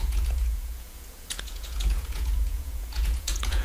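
Computer keyboard typing: a few separate, faint keystrokes spread out unevenly as a short word is typed.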